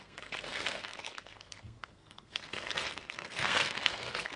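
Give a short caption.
Thin clear plastic bags crinkling in repeated bursts as bottles are pulled out of them, with a few sharp knocks in between.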